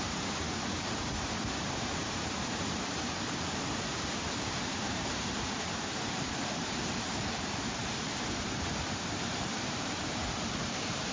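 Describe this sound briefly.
Fast-flowing mountain stream water, a steady rushing hiss that never lets up.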